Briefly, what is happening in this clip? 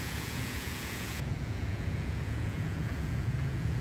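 Water cascading down a tiered fountain: a steady rushing hiss over the low hum of city traffic.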